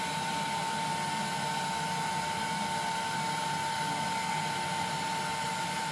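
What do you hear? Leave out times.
Electric heat gun running steadily, a rush of blown air with a constant high whine from its fan motor, held to the glass face of a CRT picture tube to heat it.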